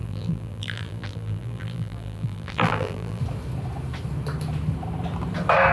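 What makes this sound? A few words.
pot handling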